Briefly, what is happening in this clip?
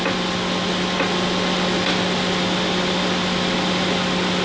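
Steady hum and fan-like noise from running bench test equipment.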